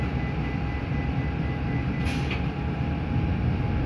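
Inside a city bus under way: the engine running and road rumble, steady throughout, with a faint steady whine and a short hiss about halfway through.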